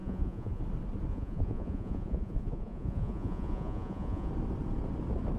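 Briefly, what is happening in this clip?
Honda motorcycle engine running in stop-start traffic, its pitch rising and falling again and again as the bike accelerates and eases off, over steady road and wind noise.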